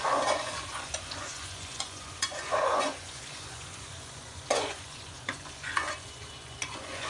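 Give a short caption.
Mutton keema kebab pieces sizzling in oil in a metal pot, their water cooked off so they now fry, while a spatula scrapes the pot and tosses them through the browned onions in irregular strokes.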